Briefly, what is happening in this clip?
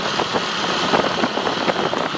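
A motorcycle engine running steadily as the bike rides along a road, with the even rush of road noise.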